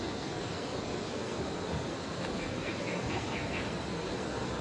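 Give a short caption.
Outdoor river and forest ambience.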